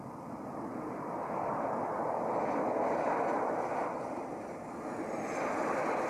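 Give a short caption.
Twin-engine Boeing 737 jet airliner landing: a steady rush of jet engine noise swells as it comes in low and passes, dips briefly.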